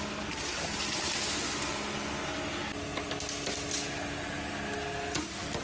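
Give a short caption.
Hydraulic excavator's diesel engine running steadily.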